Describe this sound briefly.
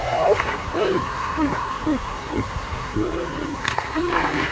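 An animal, likely a bird, hooting repeatedly.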